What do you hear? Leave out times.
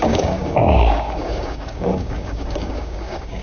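Handling noise from a wire-rimmed landing net as a crab is freed from it.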